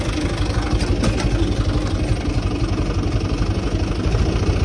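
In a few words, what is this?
tractor engine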